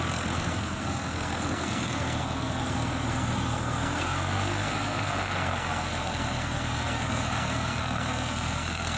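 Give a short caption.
Piper J-3 Cub's engine and propeller running at low power as it taxis past.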